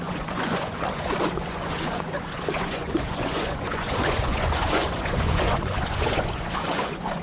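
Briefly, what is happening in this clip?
Shallow seawater lapping and sloshing around a camera held right at the surface, a continual fast, irregular splashing.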